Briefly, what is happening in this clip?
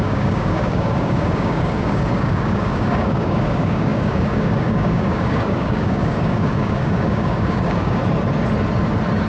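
Car driving at steady speed, heard from inside the cabin: continuous road and tyre noise with a strong low rumble.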